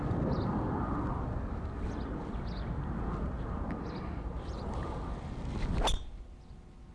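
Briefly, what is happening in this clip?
A golf driver strikes a ball.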